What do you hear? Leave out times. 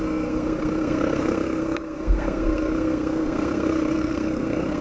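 2005 Honda 400EX ATV's single-cylinder four-stroke engine running under way on a dirt trail.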